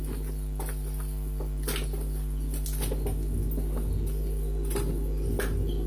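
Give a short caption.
A hand kneading wet pukis batter in a large plastic tub: irregular soft squelching and patting, with a few sharper clicks.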